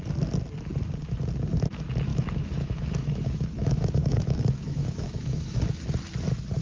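Wind buffeting the microphone of a moving camera, with bicycle tyres rolling and hissing on a wet paved path.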